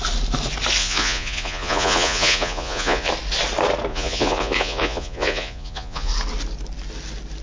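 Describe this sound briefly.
Paper record sleeve and cardboard jacket rustling and sliding under hands.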